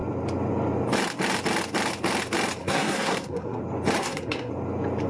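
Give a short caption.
A machine running steadily.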